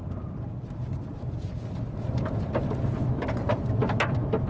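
Fiat Argo Trekking 1.3 FireFly driving on a gravel road: a steady low rumble of engine and tyres. From about halfway in there are scattered sharp clicks and knocks.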